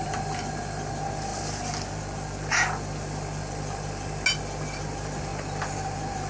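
A spoon scraping and then clinking against crockery while eating, a short scrape nearly two and a half seconds in and a sharp clink about a second and a half later, over a steady low hum.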